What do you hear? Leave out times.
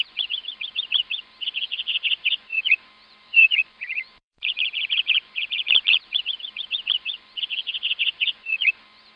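Small birds chirping and trilling rapidly in a looped birdsong track.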